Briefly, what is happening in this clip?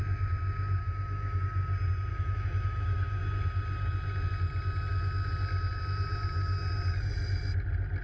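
Evinrude E-TEC 150 HO two-stroke outboard motor running steadily at low speed.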